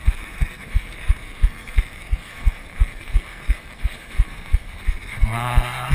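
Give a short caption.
Mountain bike being ridden over grass.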